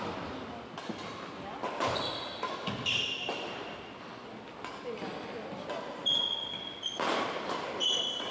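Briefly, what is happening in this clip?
Badminton rally.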